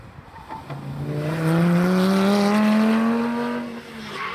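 Lamborghini Gallardo's V10 engine accelerating past, its pitch rising steadily for about three seconds. It is loudest just before it cuts back and fades away about three and a half seconds in.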